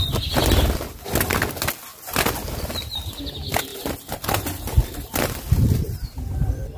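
Small doves' wings flapping and clattering in repeated bursts as they take off from and land on a seed feeder, with a few short high chirps near the start and about two and a half seconds in.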